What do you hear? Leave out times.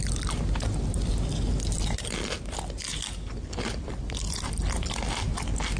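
A person chewing and biting crunchy food close to the microphone, a continuous run of sharp crunches.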